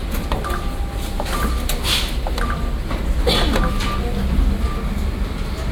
sparkasse / savings bank urbahnstr. - entrance area, cash machines
17.02.2009 12:30 Sparkasse Urbahnstr., Schalterraum, Geldautomaten / savings bank, entrance area, cash machines